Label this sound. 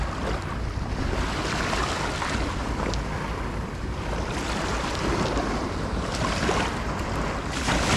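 waves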